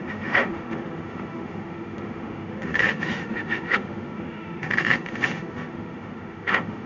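Kitchen knife cutting a red onion on a white cutting board: irregular taps and short scrapes of the blade, some in quick runs about two and a half and four and a half seconds in, over a steady low hum.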